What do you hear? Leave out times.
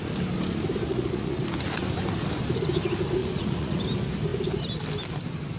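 A large flock of feral pigeons cooing together in a dense, continuous chorus, with wings flapping and a few higher chirps.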